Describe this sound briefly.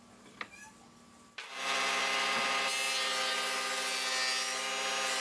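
A few light knocks.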